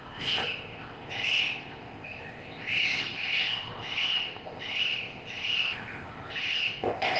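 A flock of parrots squawking: a run of about ten harsh calls, roughly two a second. Near the end there is a brief louder rustle or knock.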